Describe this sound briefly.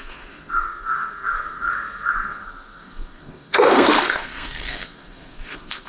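Steady high-pitched insect buzz at the water's edge.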